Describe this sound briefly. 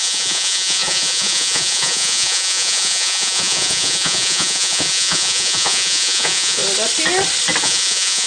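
Cubed beef browning in hot oil in a deep pot: a loud, steady sizzle, with a wooden spoon stirring and scraping through the meat.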